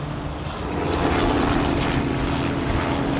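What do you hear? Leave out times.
Helicopter flying overhead.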